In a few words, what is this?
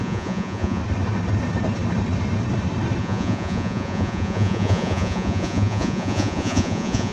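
train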